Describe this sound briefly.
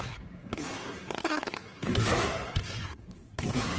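Aerial fireworks shells bursting one after another at a display.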